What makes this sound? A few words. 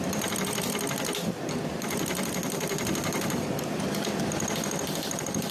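impact tool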